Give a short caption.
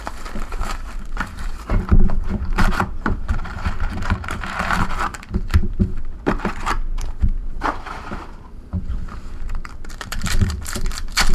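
Trading-card box being opened and a foil card pack torn open and crinkled, with scattered taps and clicks from handling the cardboard and cards.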